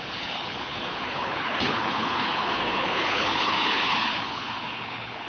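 Road traffic passing by, a vehicle's noise swelling to its loudest about three to four seconds in and then fading. A single sharp click sounds about one and a half seconds in.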